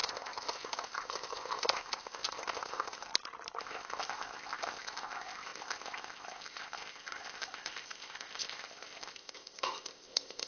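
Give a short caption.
Tea being poured in a steady stream from a titanium camping kettle into a metal mug.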